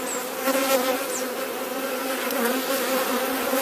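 Honeybees buzzing on and around a frame of comb lifted from an open hive: a steady, many-voiced hum.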